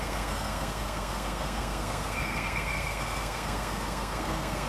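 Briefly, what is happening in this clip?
Class 43 HST power car's MTU diesel engine idling steadily at a standstill: a continuous low rumble.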